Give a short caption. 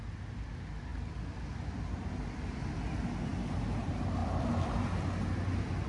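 A motor vehicle driving past on a wet road.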